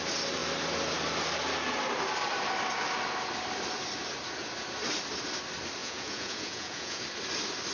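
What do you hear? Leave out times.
Loaded Union Pacific coal train cars rolling past: a steady rumble with clickety-clack of wheels over the rail joints.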